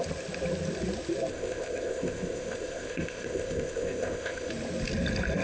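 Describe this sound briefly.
Scuba diver breathing through a regulator underwater.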